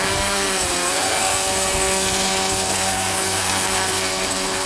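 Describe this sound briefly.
Small electric motor of a radio-controlled model sled whining, its pitch rising and falling again and again with the throttle.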